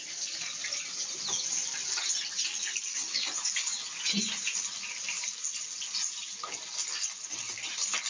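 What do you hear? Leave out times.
Gram-flour-battered kebab skewers deep-frying in hot oil in a wok.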